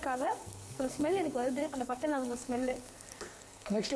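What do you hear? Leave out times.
A metal ladle stirring and scraping chopped vegetables and onion in a pan, with the vegetables sizzling as they fry in butter. The scraping gives short, wavering squeaks.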